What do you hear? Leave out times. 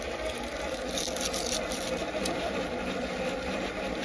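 Hobbywing Fusion SE 1800kv brushless motor and gear drivetrain of an Axial Capra 1/10 four-wheel-steer rock crawler running at crawl speed, a steady whir.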